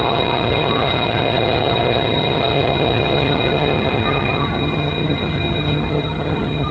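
Indian Railways passenger train rolling slowly out of a station, heard from an open coach doorway: a steady rumble of wheels on rail with a continuous high-pitched wheel squeal. The squeal comes as the train takes the crossovers out of the yard and stops suddenly near the end.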